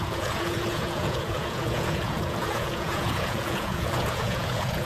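Steady rushing wind noise on the microphone over harbour water, with a faint steady hum that fades out about two-thirds of the way through.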